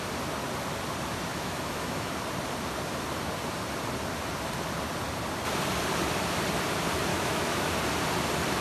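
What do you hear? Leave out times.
Mountain stream rushing over rocks and small rapids, a steady hiss of running water.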